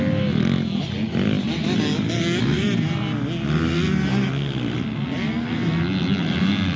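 Several motocross dirt bikes racing, their engines revving up and down, with the rising and falling pitches of different bikes overlapping.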